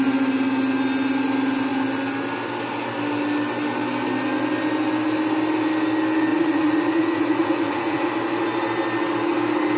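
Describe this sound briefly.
Vintage Hamilton Beach three-spindle milkshake mixer starting up.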